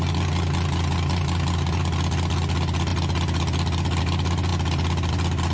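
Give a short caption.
Demolition derby stock truck's engine idling steadily, heard from inside the stripped cab.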